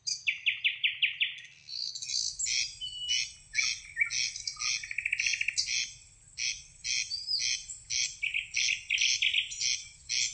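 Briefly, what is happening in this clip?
Songbirds singing in fast, high, repeated phrases over a low hum.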